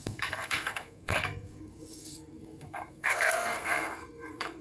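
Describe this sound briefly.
Plastic mini football helmets clicking and knocking on a wooden tabletop as they are flicked and handled.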